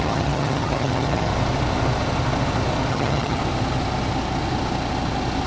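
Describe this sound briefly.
MAN TGS truck's diesel engine idling steadily with the air-conditioning compressor running, a loud, even mechanical drone mixed with rushing air noise that holds unchanged throughout.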